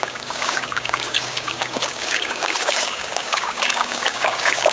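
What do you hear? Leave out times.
A dog splashing about in shallow river water.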